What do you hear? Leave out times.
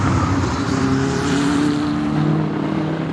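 Several race cars running on a circuit, a mix of prototypes and GT cars. Their engine notes overlap, rising in pitch and breaking off again and again as the cars accelerate, shift and pass.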